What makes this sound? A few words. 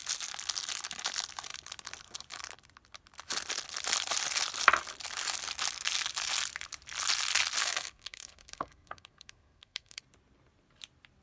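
plastic bag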